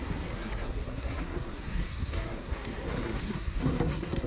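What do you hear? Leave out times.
Wind buffeting an action camera's microphone on a mountain bike descending a dirt trail at speed, mixed with tyres rolling over dirt and the bike knocking and rattling over bumps.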